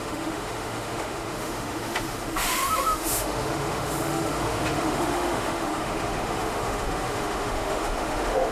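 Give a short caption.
Diesel engine of a Tatra 8x8 trial truck running at low revs as the truck crawls through a ditch.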